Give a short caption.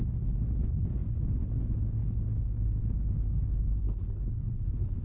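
Honda ADV160 scooter under way: its single-cylinder engine droning steadily under a heavy low rumble of wind and road noise.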